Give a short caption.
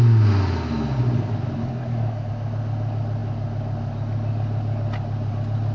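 1998 Volvo S70 T5's turbocharged inline five-cylinder engine, heard at the tailpipe through a 3-inch downpipe and straight pipe into the stock exhaust.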